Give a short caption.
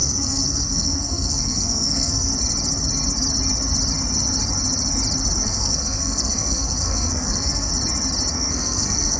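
Crickets chirping in a steady high trill over a low, even rumble.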